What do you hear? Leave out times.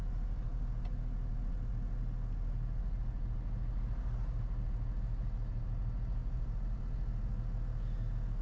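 A 2014 box truck's engine and road noise heard from inside the cab while driving at speed: a steady low rumble.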